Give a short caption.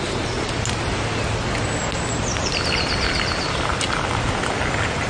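Wood fire burning in a small twig stove, with scattered sharp crackles and pops, while songbirds chirp and sing repeatedly in the background.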